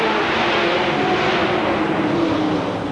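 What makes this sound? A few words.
race cars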